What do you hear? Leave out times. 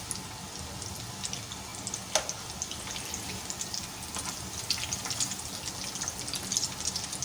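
Bread cone samosas deep-frying in hot oil in a wok.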